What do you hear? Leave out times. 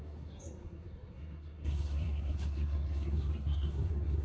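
Birds chirping.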